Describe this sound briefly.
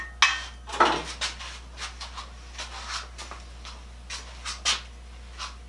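Metal saw vises and hand tools being handled and set down on a wooden workbench: irregular clanks, knocks and rattles in clusters, over a steady low hum.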